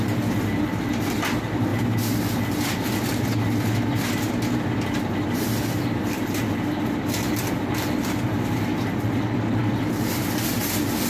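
A thin plastic produce bag crinkling in short bursts every second or two as apples are picked and dropped into it, over a steady low hum.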